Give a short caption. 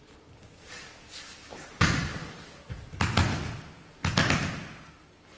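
Several heavy thuds in a large hall as a partner is taken down onto a martial-arts mat.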